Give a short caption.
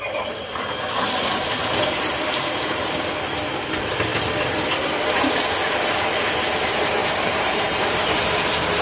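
Water spraying from an LED shower head and splashing in a fiberglass shower stall.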